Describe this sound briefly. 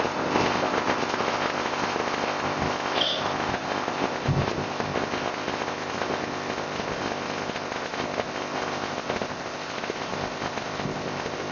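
Heavy rain falling steadily.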